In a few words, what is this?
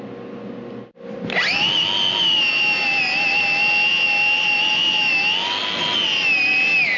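welder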